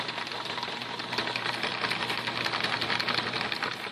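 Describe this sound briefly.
Maytag washing-machine motor driving the belt and 8.5-inch drive pulley, with the three-bearing lantern gear on top spinning: a steady low hum under a fast, dense clatter.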